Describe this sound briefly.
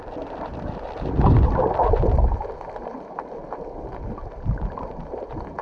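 Wind buffeting the microphone in uneven gusts aboard a moving boat, over water splashing and a steady hum from the boat's engine.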